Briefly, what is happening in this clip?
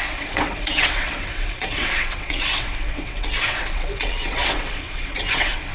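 Metal spatula scraping and knocking against a kadhai while turning fried chicken leg pieces in their sauce.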